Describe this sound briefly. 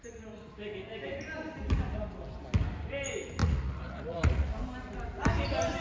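Basketball dribbled on a hardwood gym floor.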